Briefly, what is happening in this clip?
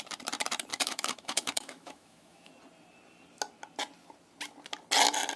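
Plastic handling noise from a blended drink's clear plastic cup, domed lid and straw.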